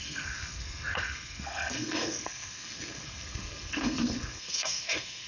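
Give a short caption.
Ground meat sizzling in a frying pan: a steady hiss, with several sharp knocks and scrapes from a wooden spatula stirring it.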